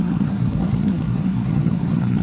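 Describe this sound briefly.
Tuned Audi S4 B5 with a Hannover Hardcore-built RS4 twin-turbo V6, idling steadily and loudly.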